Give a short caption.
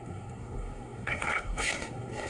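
The battery compartment of a Platinum U20 handheld wireless microphone being closed over its AA battery.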